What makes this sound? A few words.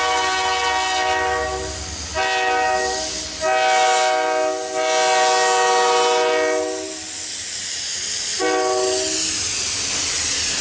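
freight train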